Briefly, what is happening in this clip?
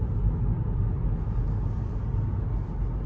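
Hyundai Ioniq 6 electric car being driven, heard from inside the cabin.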